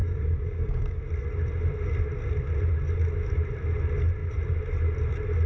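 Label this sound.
bicycle riding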